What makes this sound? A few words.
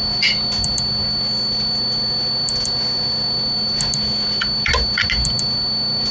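computer keyboard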